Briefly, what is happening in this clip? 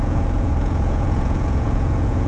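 2022 Kawasaki KLR650's single-cylinder engine running under way on a gravel road. Its pitch shifts a few times with throttle changes.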